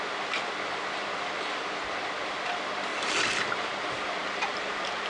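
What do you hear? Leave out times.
Fabric and sequinned lace being handled at a sewing machine.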